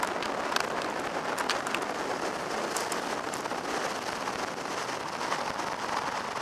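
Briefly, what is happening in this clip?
Steady rush of wind and road noise at a roof-mounted camera on a car driving fast, with scattered sharp ticks.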